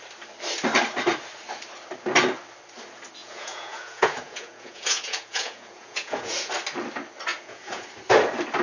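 Kitchen handling noise: irregular knocks, clatters and rustles of plastic containers and a lid being handled on a counter while a protein shake is made, a few louder knocks about a second, two and a half, four, and eight seconds in.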